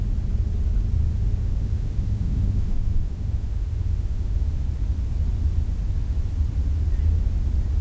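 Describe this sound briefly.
Outdoor field ambience: a steady low rumble.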